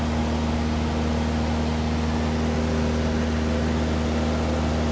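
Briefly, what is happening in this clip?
Cessna 172's piston engine and propeller running steadily in flight, heard from inside the cabin as an even, unchanging drone.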